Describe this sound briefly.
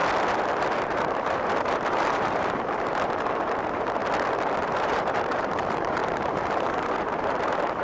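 Steady wind rushing over the microphone, an even noise with no pitch or rhythm that holds at one level throughout.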